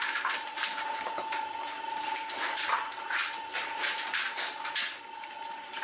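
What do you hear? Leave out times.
Bakery work noise: a steady machine hum with a constant tone, under frequent irregular clatter and knocks.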